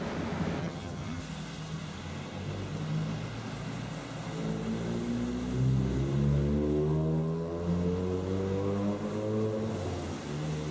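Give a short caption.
Traffic noise of London double-decker buses on a wet road, an even hiss.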